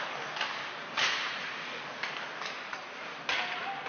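Ice hockey play: a string of sharp clacks and knocks from sticks, puck and boards, the loudest about a second in with a short echoing ring.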